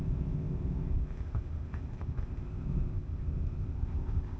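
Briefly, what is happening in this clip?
Boeing 777-300ER heard from inside the cabin on approach and landing.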